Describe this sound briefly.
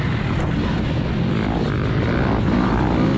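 TM Racing 250 motocross bike's engine at racing revs, heard from on board, its pitch rising and falling with the throttle.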